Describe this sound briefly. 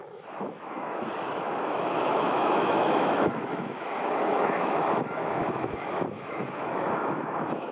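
Airliner's engines as it passes along the runway.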